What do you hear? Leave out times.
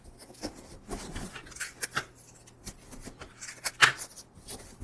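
A cardboard box being handled and turned over while sticky tape is pulled and torn: irregular rustles, scrapes and sharp crackles.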